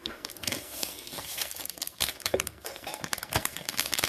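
Crinkling and rustling of thick 300 gsm cotton-blend watercolour paper and its plastic packet being handled and bent, with irregular small crackles.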